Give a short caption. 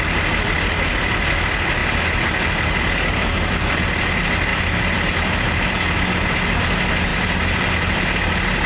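Fire trucks' diesel engines running steadily, as pumpers supplying charged hoses and an aerial ladder's water stream.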